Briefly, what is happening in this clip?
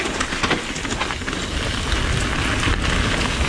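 Trek Remedy mountain bike descending fast on a loose gravel trail: tyres crunching and rolling over stones in a continuous loud rush, with wind buffeting the camera microphone.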